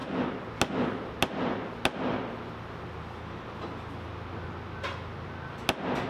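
Mallet striking a 7/16 socket used as a drift, driving a bearing into an MG overdrive planet gear: a run of five sharp taps about every half second or so, a pause, then three more near the end.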